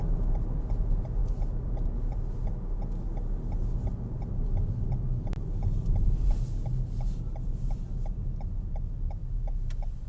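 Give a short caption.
Steady road and engine noise from inside a moving 2020 Toyota Corolla Hatchback, picked up by the windshield dash cam.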